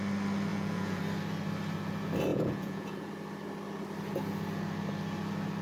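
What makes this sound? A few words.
microwave oven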